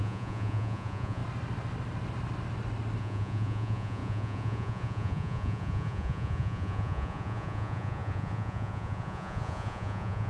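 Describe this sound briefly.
A 2010 Chevrolet Camaro SS's 6.2-litre V8 heard from inside the cabin while cruising at about 40 mph: a steady low engine and exhaust drone.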